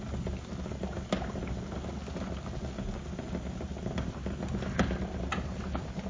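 Water at a rolling boil in a stainless steel stockpot used as a water-bath canner, bubbling steadily while jam jars are processed, with a few sharp clicks scattered through it.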